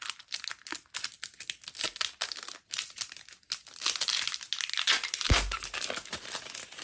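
Foil Digimon card game booster pack wrapper being torn open and crinkled by hand: a dense run of crackles and small rips, with one sharp thump about five and a half seconds in.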